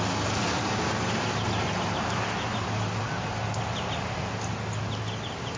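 Finches chirping in short, high notes that start about one and a half seconds in and come more often toward the end, over a steady low hum and a soft hiss.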